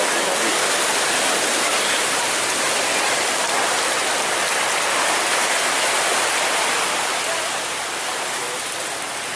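Steady hiss of surf washing onto a sandy beach.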